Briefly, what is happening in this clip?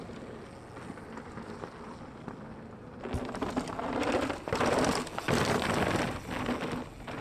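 Downhill mountain bikes passing on a rocky dirt track: tyres crunching and skidding over loose gravel, with sharp clacks and rattles from chain and frame, in several separate passes.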